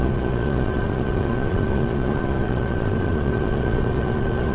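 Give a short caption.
Cirrus SR22's six-cylinder piston engine idling steadily with the propeller turning, a constant drone with a steady high whine over it.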